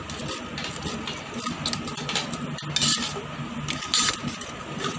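A spoon stirring milk and sago in a metal pot, clinking and scraping against the pot, with two louder scrapes about three and four seconds in.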